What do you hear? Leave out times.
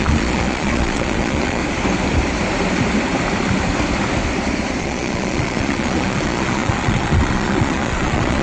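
Shallow mountain stream rushing and splashing over boulders in small cascades: a steady noise of running water.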